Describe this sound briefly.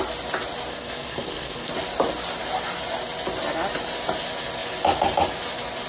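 Oil sizzling steadily in a nonstick wok as a wooden spatula stirs. The spatula knocks against the pan a few times.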